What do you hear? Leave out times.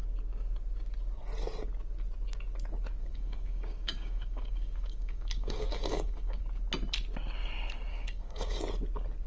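A man eating creamy chicken kharcho soup close to the microphone: chewing and slurping off a spoon in irregular bursts.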